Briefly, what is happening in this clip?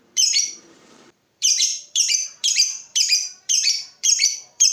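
Lovebird calling.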